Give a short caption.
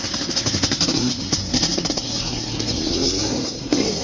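A motor vehicle engine revving, its pitch rising and falling several times over an even firing pulse.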